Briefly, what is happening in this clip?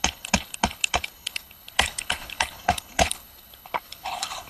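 A cleaver chopping a raw whole chicken apart on a wooden chopping block.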